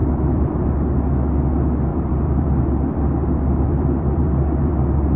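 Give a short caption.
Steady cabin noise of a Boeing 737-900ER at cruise: an even rush of airflow and engine drone from its CFM56-7B turbofans, strongest in the low range with a constant deep hum.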